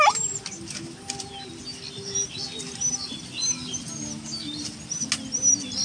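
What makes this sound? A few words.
dog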